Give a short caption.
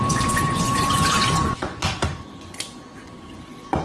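Broth bubbling in a covered pot on the stove.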